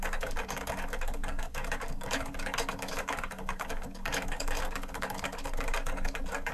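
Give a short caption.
Continuous fast typing on a JUKI Celavi FK212-JS keyboard, whose Topre capacitive rubber-dome switches have 25 g domes, with the keyboard's feet extended.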